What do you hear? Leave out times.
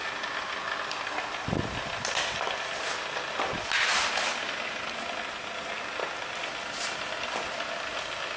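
Geomembrane welding machine running steadily as it drives itself along the overlap of two plastic liner sheets.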